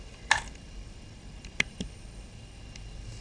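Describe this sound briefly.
A small plastic toy bicycle being handled and set down on a hard tabletop: about half a dozen light plastic clicks and taps spread over a faint steady room hum, with a brief soft rustle just before one of the later clicks.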